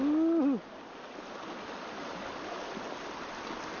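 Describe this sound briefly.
Shallow rocky stream rushing over bedrock riffles in a steady, even hiss.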